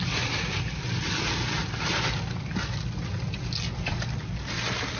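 Wet rustling, squishing and light clicks from hands sorting a pile of freshly caught shrimp, small fish and crabs and dropping them into a metal pot, with a steady low hum underneath.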